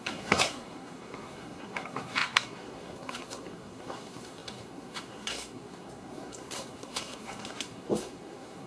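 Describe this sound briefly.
A beagle biting and tearing into a crisp head of lettuce: irregular crunches and crackling leaves.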